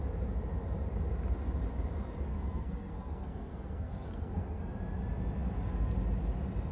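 BNSF diesel-electric locomotives moving slowly, a steady low engine rumble with a faint whine above it.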